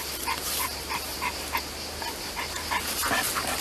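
Dog panting faintly and quickly, about four breaths a second, with a soft rustle near the end.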